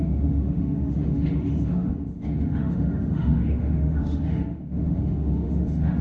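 A woman's voice speaking, amplified through a headset microphone, over a steady low hum.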